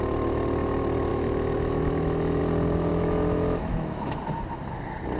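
Go-kart engine under throttle, its pitch climbing slowly for about four seconds, then falling away as the throttle is lifted into a corner, with a sharp click, before it picks up again at lower pitch near the end.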